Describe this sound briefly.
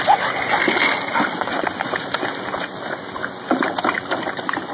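Dogs drinking and splashing in a plastic kiddie pool.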